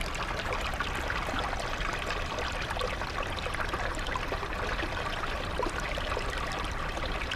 Serra Preta, BA, Brasil - Águas correntes do Rio Paratigi
Som da correnteza do Rio Paratigi, localizado no município de Serra Preta-Ba a cerca de três Km do Distrito de Bravo.
O Rio paratigi é bastante utilizado pelos moradores da região para atividades de lazer nos períodos de chuva. o som foi captado com um gravador tascam com o microfone direcional como atividade da disciplina de SONORIZAÇÃO do curso de CINEMA E AUDIOVISUAL da UFRB.